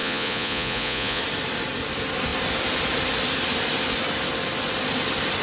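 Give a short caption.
Bosch turbine paint sprayer running steadily while spraying.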